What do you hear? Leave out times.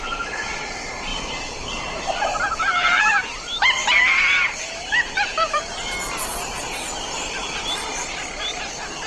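Natural outdoor ambience of several birds singing: short chirps and repeated trills come and go throughout over a steady background hiss.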